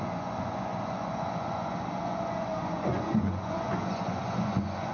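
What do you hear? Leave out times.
Liebherr 926 crawler excavator at work: its diesel engine runs steadily under load, with a hydraulic whine that wavers in pitch as the boom and bucket move.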